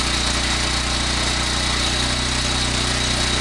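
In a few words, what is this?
tiller engine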